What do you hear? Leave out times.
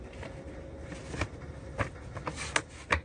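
Plastic snap-on toilet seat being pressed down onto the rim of a bag-lined bucket: a string of sharp plastic clicks and knocks.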